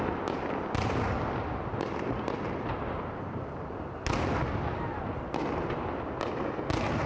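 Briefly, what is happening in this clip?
Fireworks display: a string of sharp bangs from shells and rockets.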